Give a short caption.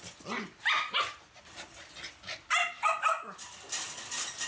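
Toy poodle barking.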